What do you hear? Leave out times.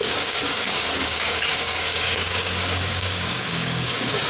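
Turnip chunks and spinach sizzling and frying in hot oil in a pressure cooker pot, stirred with a metal slotted spoon.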